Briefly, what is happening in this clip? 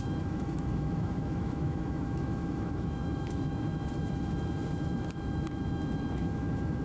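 Steady roar of engine and airflow noise inside the cabin of a Boeing 747SP, heard on approach with the flaps extended, plus a thin steady high whine.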